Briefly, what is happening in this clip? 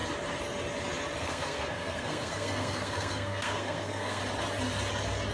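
Steady background hiss with a faint steady hum.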